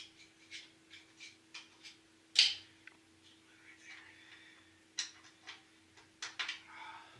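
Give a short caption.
Irregular metal clanks, knocks and clinks as a floor jack and a Ford 8N tractor's front axle are worked into place.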